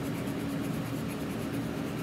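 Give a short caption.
Colored pencil rubbing on paper as a drawing is colored in: a soft, steady scratching. A faint steady hum sits underneath.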